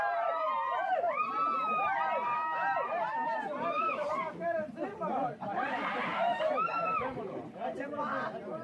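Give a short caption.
A group of young people's voices talking and calling out over one another, many at once, with no single clear speaker.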